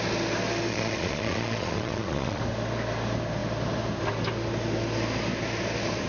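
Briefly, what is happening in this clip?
Kubota diesel engine of a 4-ton mini excavator running steadily under hydraulic load while the boom, arm and bucket swing.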